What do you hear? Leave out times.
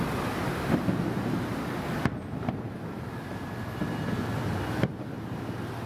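Aerial fireworks shells bursting in quick succession.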